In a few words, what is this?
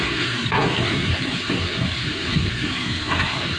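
frying food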